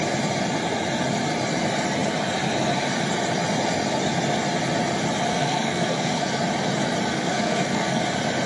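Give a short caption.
A few light clinks and taps.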